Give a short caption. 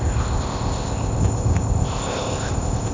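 Steady high-pitched insect chorus holding one unbroken tone, with faint rustling as a person gets up out of a folding camp chair.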